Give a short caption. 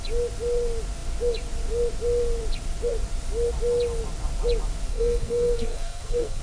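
A pigeon cooing.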